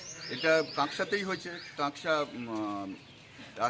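A man talking, with birds chirping in the background.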